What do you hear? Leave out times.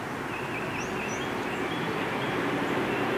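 Outdoor ambience.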